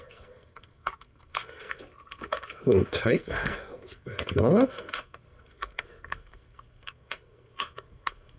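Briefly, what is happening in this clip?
Cordless driver running in short bursts, its pitch sliding up and down as it drives screws into the mounting hardware of a Kydex holster. Between the bursts come clicks and taps as the plastic shell and small parts are handled.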